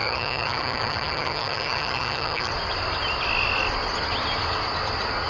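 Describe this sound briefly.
Outdoor wetland ambience: a steady high insect trill throughout, with short bird chirps scattered over it and a few soft low calls now and then.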